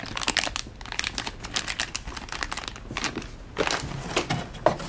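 Clear plastic bag crinkling as it is handled, in irregular crackles with a couple of quieter gaps.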